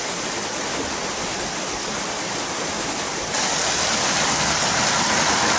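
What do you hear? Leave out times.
The Bigăr waterfall's thin streams falling over mossy rock into the stream below, a steady rush of water.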